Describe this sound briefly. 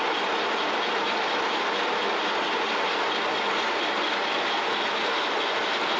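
TOS H-80 horizontal boring machine running, its headstock gearing giving a loud, steady mechanical whine and rattle.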